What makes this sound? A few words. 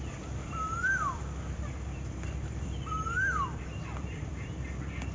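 bird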